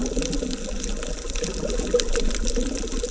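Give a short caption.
Underwater ambience picked up by a GoPro camera's microphone: a steady, muffled rush of moving water with many faint clicks scattered through it.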